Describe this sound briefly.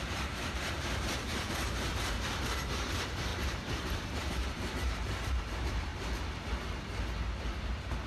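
Freight train of loaded TTX flatcars rolling past at close range: a steady low rumble of steel wheels on rail, with wheels clicking over rail joints.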